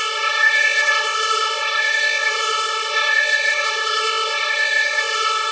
Finally the well known sound of a fire truck siren going.
Hosingen, Einsatzzentrum, Feuerwehrsirene
Schließlich das allseits bekannte Geräusch des Martinshorns.
Hosingen, centre d'intervention, sirène d'un camion de pompiers
Et enfin, le bruit bien connu de la sirène d’un camion de pompiers qui part.